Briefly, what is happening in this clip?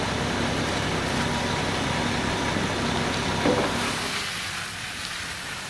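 Concrete mixer truck running steadily with a low hum.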